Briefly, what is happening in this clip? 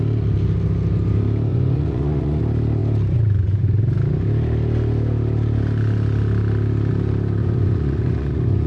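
ATV engine running under way on a rough trail.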